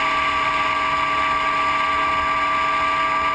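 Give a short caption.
Motorcycle engine running steadily at highway cruising speed over wind and road noise.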